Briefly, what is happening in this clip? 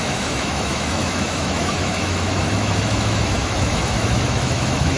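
A vehicle engine running with a low steady hum, over the continuous rush of a waterfall.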